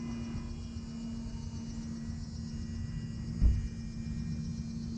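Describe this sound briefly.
Brushless electric motor and 12x7.5 propeller of an FMS Ranger 1.8m RC plane droning in flight.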